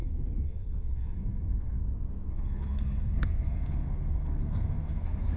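Road and engine noise heard inside a moving car's cabin: a steady low rumble, with a few light clicks in the second half.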